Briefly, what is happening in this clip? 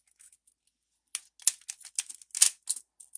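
Small clear plastic jars of flatback crystals being set back into a plastic storage case: a run of sharp, uneven plastic clicks and clatters.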